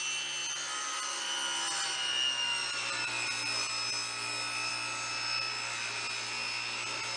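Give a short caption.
Table saw running and cutting through a long board: a loud, steady motor-and-blade whine over the rasp of the blade in the wood, its pitch easing slowly downward as the cut goes on.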